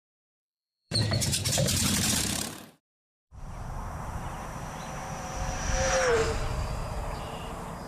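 Electric ducted-fan model jet (E-flite F-15 Eagle, a single brushless motor driving a 64 mm fan) flying past: a steady whine over a rush of air, its pitch dropping as it passes by a little over five and a half seconds in. Before it, a short, loud burst of rushing noise lasting about two seconds that cuts off abruptly.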